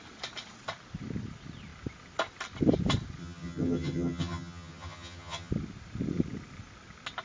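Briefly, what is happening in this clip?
A crow's beak pecking and tapping at food in a metal dish, making a scatter of sharp clicks. Low, muffled thumps and rumbles come in between.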